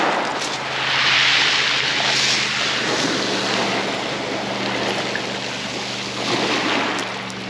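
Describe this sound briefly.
Small waves breaking and washing over a shingle beach.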